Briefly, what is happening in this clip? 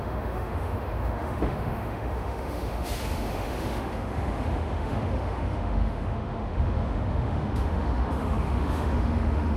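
City road traffic: cars and other vehicles driving past on a wide multi-lane street, a continuous rumble that swells and fades as vehicles go by.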